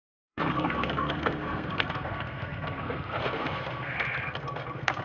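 Water splashing as people wade through a shallow concrete fish tank catching fish, over a steady low engine-like hum. The sound drops out briefly just after the start.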